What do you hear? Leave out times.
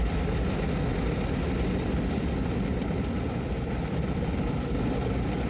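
Automatic car wash running, heard from inside the car's cabin: a steady wash of water spray and machinery on the car body.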